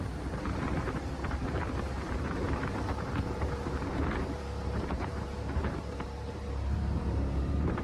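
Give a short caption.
Fountain powerboat running at full throttle over open water: the engine's drone lies under heavy, gusting wind noise on the microphone.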